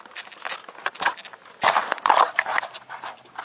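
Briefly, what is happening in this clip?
Handling noise: fingers rubbing, scraping and tapping on the camera right at its microphone, an irregular run of crackles and clicks broken by short pauses.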